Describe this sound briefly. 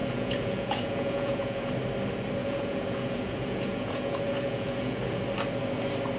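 Metal spoon clinking and scraping against a ceramic bowl a few times.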